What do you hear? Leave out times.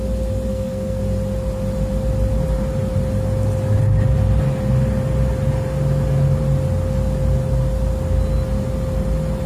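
A faint steady pure tone over quiet room noise.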